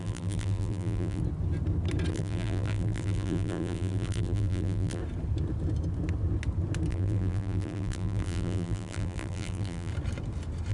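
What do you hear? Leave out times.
Wood fire crackling in a clay rocket stove's firebox, with scattered sharp clicks over a low steady rumble. Wooden stick tongs knock and scrape against the clay as a squash is pushed into the fire.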